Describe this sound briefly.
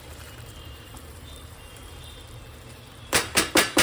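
A spatula stirring and mashing liver and onions in a pot, with faint scrapes over a low steady hum.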